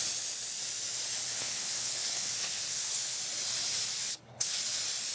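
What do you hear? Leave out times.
Compressed-air paint spray gun spraying in long hissing passes.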